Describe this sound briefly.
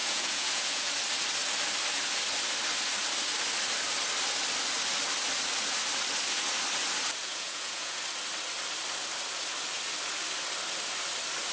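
Thin sandstone-cliff waterfall pouring into a shallow pool.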